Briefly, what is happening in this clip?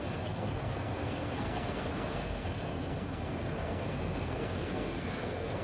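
Freight train cars rolling past at close range: a steady rumble of wheels on rail with clickety-clack and a faint high wheel squeal now and then.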